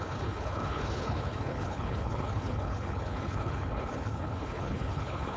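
A motor running steadily at constant speed, with a low rumble and a faint steady hum above it.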